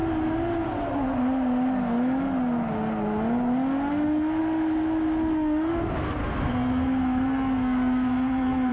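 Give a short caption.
Nissan 350Z's V6 engine heard from inside the cabin, held at high revs with its pitch swinging up and down as the car is drifted.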